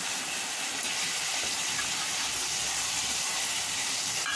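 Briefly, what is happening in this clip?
Onions sizzling in hot oil in a metal pan.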